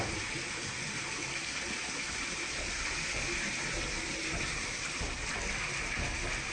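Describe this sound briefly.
Climbing perch (koi) fingerlings splashing and flapping in a shallow metal basin of water as a hand stirs and scoops them.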